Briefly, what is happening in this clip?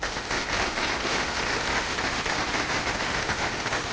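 Audience applauding.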